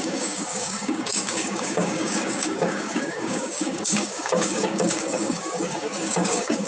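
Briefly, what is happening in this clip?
Plastic 3x3 speed cube being turned rapidly by hand: a run of irregular clicks and clacks as its layers snap round, with the odd louder knock. The cube is catching a little rather than turning smoothly.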